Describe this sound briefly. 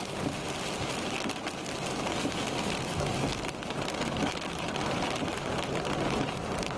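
Heavy rain falling on a car's roof and windshield, heard from inside the car: a steady, dense hiss of many small drop impacts.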